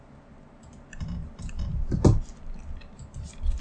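Computer keyboard and mouse clicks as a query is edited, a few irregular clicks and light knocks starting about a second in.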